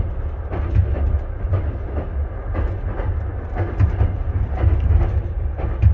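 Moving passenger train heard from inside a sleeper compartment: a steady low rumble from the carriage running on the track, with frequent short knocks and rattles.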